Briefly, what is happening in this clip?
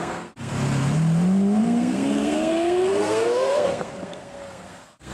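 A run of separate supercar clips, each with an engine accelerating hard and its pitch climbing steeply.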